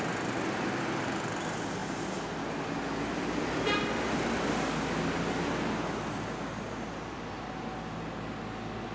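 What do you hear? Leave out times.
Fire engine's diesel engine running steadily as the truck manoeuvres.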